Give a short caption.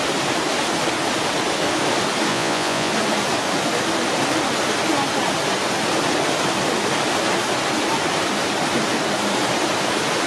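Steady, even rushing noise with no distinct events, of the kind made by running water.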